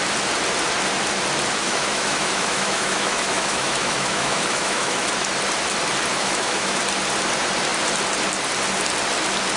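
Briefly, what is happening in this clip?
Heavy rain falling steadily, an even hiss of drops.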